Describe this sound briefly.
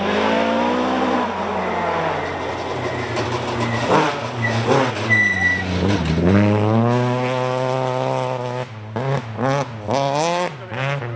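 Rally car engines at full throttle, revs climbing and dropping again and again with gear changes and lifts as the cars pass one after another.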